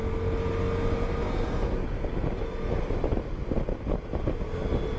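Motorcycle engine running at a steady note while riding in traffic, with wind rumbling on the helmet-mounted microphone.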